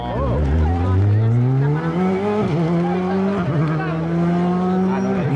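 Rally car engine pulling hard as the car accelerates away, its pitch climbing steadily, with two quick drops in pitch about two and a half and three and a half seconds in as it shifts up a gear.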